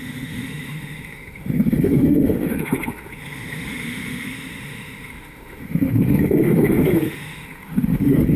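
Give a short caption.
Scuba regulator breathing heard underwater through the camera housing.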